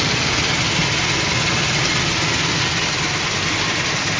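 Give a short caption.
Soft-cloth car wash brushes and cloth strips scrubbing over the windshield and body, with water spraying, heard from inside the vehicle's cabin: a steady, dense wash of noise over a low rumble.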